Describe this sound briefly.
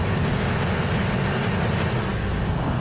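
Riding in a vehicle through dense city traffic: a steady low rumble of engine and road noise.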